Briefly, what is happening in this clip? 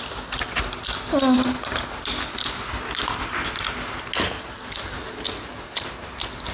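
Close-miked chewing and biting of pizza slices, full of small irregular wet mouth clicks.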